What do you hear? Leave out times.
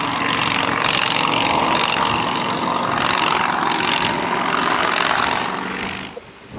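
Light propeller aircraft engine running and fading as the plane moves away.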